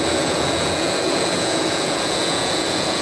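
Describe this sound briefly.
CNC lathe running, a steady machine noise with a thin high whine.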